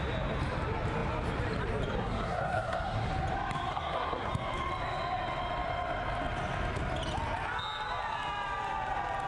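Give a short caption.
Indoor volleyball play in a large hall: ball hits and sneakers squeaking on the sport court over a steady din of voices from players and spectators.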